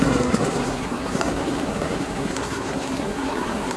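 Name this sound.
train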